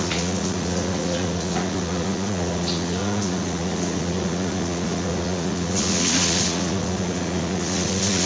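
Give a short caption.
Steady hum of commercial kitchen refrigeration and ventilation equipment.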